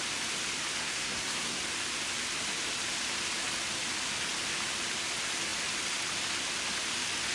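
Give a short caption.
Running water making a steady, even rush, with no separate splashes or drips.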